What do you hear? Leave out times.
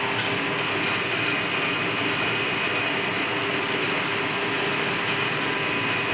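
Camphor tablet packaging machine running steadily: a continuous mechanical din with a steady hum and faint regular knocking from its moving parts.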